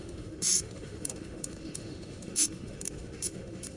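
Boat engine running at a steady idle, with short, sharp high-pitched ticks every half second or so.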